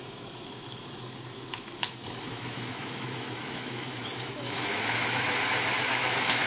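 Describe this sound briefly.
Stand blender motor running steadily, churning milk with raspberries and cherries into a frothy pink shake.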